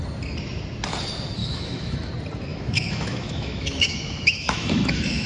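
Badminton rally on a wooden gym floor: rackets strike the shuttlecock with several sharp hits, and sneakers squeak briefly as the players move.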